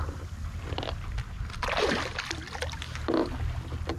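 A hooked false albacore splashing at the surface against the boat's hull while held by the leader, with two louder splashes about two seconds and about three seconds in, over a steady low rumble.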